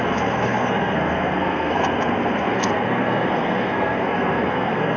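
Steady rumble and hum of a large railway station's platform hall, with a few faint ticks about two to three seconds in.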